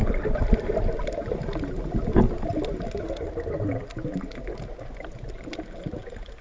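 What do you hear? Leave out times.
Water heard through an underwater camera.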